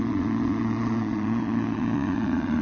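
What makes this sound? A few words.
combine harvester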